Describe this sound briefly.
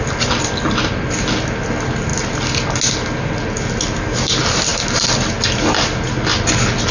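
Close-up eating sounds: scattered crunches, chewing and small clicks of fingers picking at shell-on shrimp and cucumber salad.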